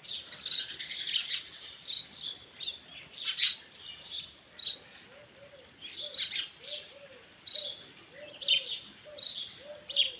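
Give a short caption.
Many small birds chirping in a dense, continuous chorus, with a lower call repeating underneath.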